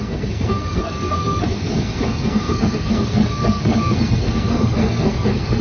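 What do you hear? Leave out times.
Narrow-gauge steam locomotive heard from its own footplate, running slowly.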